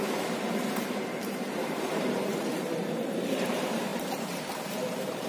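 Steady echoing ambience of an indoor swimming pool: water lapping and splashing against the edge, with a constant hiss.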